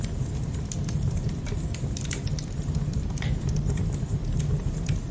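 Wood campfire crackling and popping: quick irregular snaps from the burning logs over a steady low rumble, with one sharper pop about three and a half seconds in.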